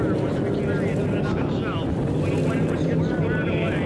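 Vintage racing hydroplane engines running steadily at speed, a continuous loud drone.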